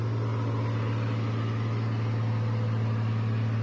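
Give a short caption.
Isuzu Forward truck's 6BG1 turbo-diesel inline-six running steadily, heavily laden with sugarcane, as the truck drives past and away.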